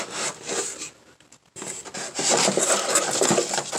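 Cardboard box and blister-carded diecast cars being handled and pulled out: rustling and scraping of card and plastic, a short burst, a brief pause, then a longer spell of crinkling with small clicks.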